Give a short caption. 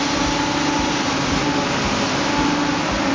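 Heavy diesel logging machinery running steadily at a log deck: a delimber and knuckleboom loader's engines and hydraulics, the engine tone shifting as they work. The sound changes abruptly several times.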